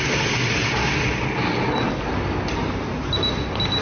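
Handheld infrared forehead thermometer beeping: a run of short, high-pitched beeps in the second half, over a soft rustle that fades in the first second or so.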